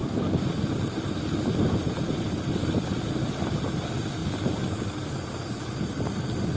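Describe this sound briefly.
Wind buffeting the microphone of a bicycle moving at speed downhill: a loud, steady, fluttering rumble.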